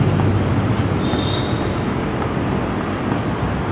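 Writing on a board: irregular writing strokes over a steady room hiss, with a brief high squeak about a second in.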